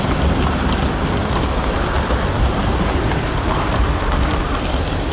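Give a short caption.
Model train running on its track, heard from a camera riding on the train: a steady rumble and whirr of the wheels and motor, with faint ticks as it runs over the rails.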